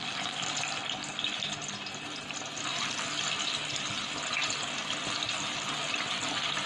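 Masala-coated chicken drumsticks sizzling in hot sunflower oil in a kadai. The sizzle sets in as the first piece goes in and runs steadily, with crackling and a couple of sharp pops.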